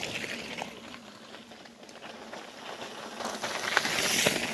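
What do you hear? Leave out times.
Mountain bike tyres crunching and scraping over loose rocky gravel as riders descend past, one after another: a series of rising and falling swells of crunching noise.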